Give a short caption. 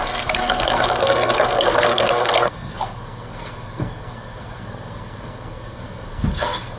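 Water from a filter hose running and splashing into a plastic tote livewell, over a steady motor hum.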